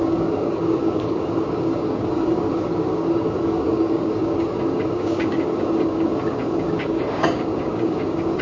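Steady whirring hum of an electric fan running, with a few faint clicks over the second half.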